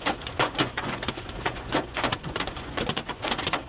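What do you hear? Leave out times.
Hail and rain pelting the roof and windshield of a moving car, heard from inside the cabin.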